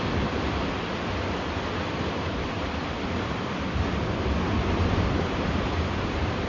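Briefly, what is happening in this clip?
Sea waves breaking and washing around the rocks of a rocky shoreline, a steady rush of surf that swells and eases as each set comes in.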